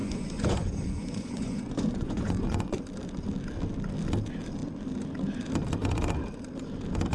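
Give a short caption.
Mountain bike being ridden over rough off-road ground: a steady low rumble of tyres on the trail, broken by frequent short rattling knocks from bumps.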